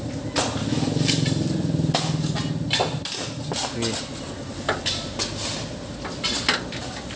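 An engine idling steadily under repeated sharp metallic clanks and taps.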